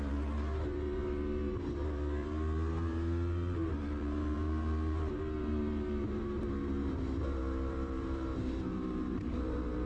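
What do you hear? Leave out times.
Yamaha MT-03's parallel-twin engine through an SC-Project full exhaust, heard from the rider's seat.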